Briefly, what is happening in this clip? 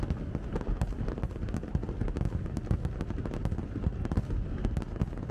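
Dense barrage of aerial firework shells bursting, many sharp cracks in quick succession over a continuous low rumble, with no pause between bursts: the finale of a large fireworks display.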